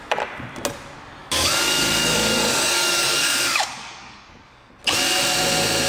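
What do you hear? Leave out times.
Cordless drill running in five short bursts, each spinning up to a steady whine, as holes are drilled into plywood and screws driven.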